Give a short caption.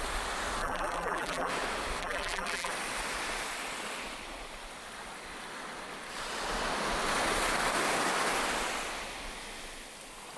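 Black Sea surf breaking on a sandy beach.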